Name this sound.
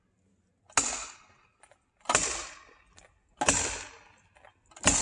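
axe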